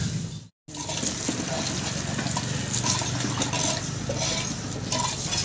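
Water sloshing and splashing in a metal bucket as a mug is dipped in and filled, over a steady low background hum.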